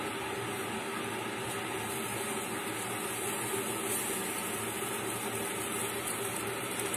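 Steady machine-like hum with a hiss, even and unchanging throughout.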